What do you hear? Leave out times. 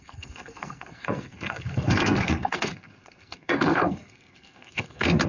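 Handling noise in a small wooden boat as a baited hook line is hauled in by hand: irregular bumps and rustles that come in several loud bursts.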